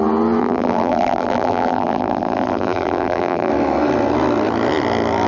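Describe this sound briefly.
Several kart-cross buggies racing on a dirt track, their high-revving motorcycle engines buzzing and rising and falling in pitch as the drivers come off and back on the throttle through the corners.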